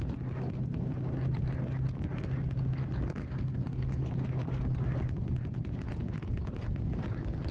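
Vespa scooter engine running steadily at cruising speed, with a constant low drone and wind on the microphone.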